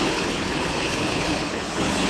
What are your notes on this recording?
two young girls taking a few laps and having fun, the city, the country & me: august 22, 2010